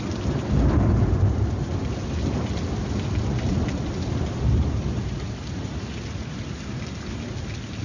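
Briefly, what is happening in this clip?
Thunderstorm: heavy rain falling steadily on a street, with thunder.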